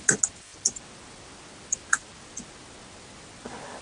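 A few faint, scattered computer keyboard key clicks, most in the first second and one about two seconds in; otherwise near silence.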